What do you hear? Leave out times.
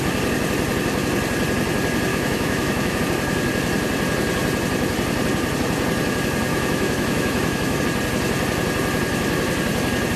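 Mobile rice mill's engine and husking and polishing machinery running steadily under load, a loud even drone with a constant high whine over it.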